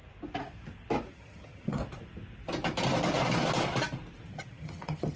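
Crinkling and rustling of a sealed booster pack's wrapper being handled, with scattered light clicks and a louder burst of crackle about three seconds in.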